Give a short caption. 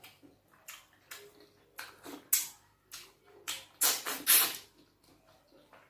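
Close-miked wet eating sounds: fingers squelching through soup in a bowl.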